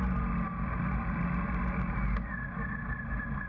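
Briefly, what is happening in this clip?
Motorcycle engine running under way, heard from a camera mounted on the bike with a steady rumble of wind and road noise.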